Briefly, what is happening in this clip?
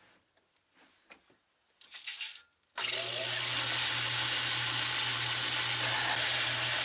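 A few light metallic clicks.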